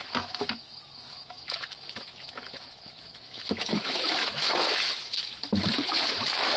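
Buckets of water poured out through a mesh dip net, splashing onto wet grass, two loud pours in the second half. Before them, only faint rustling and small knocks.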